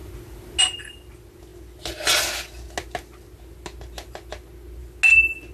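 Metal measuring cup and spoon clinking against glass canning jars twice, each clink ringing briefly, with a short scraping rustle between them as oat flour is scooped and poured.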